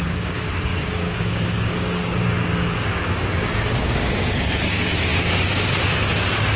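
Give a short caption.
Road traffic on a snowy city street: a steady low engine hum.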